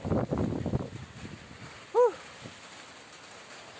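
Rustling and footsteps on a wet, muddy path for about the first second, then a single short chicken call about two seconds in, over low outdoor background noise.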